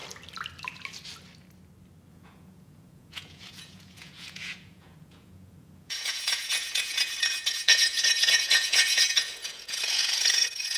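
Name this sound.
angle grinder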